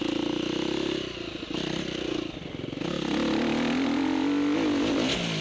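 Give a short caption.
KTM 350 dirt bike engine ridden hard around a motocross track, heard close up from an onboard camera. The engine note climbs and drops again and again as the throttle is opened and rolled off.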